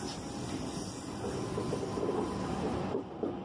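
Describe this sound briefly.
CNR 3000-series electric multiple unit running past close by, with a steady rumble and uneven clatter of wheels over the rails.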